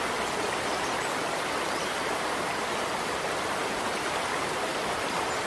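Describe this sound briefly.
Steady rushing noise like running water, with a few faint, short high chirps above it.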